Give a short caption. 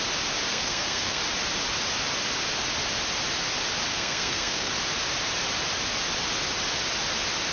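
Steady, unchanging white noise: an even, bright hiss with most of its weight in the high end.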